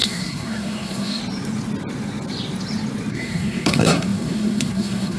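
Handling noise: light rustling and a few sharp clicks, the loudest about three and a half seconds in, over a steady low hum.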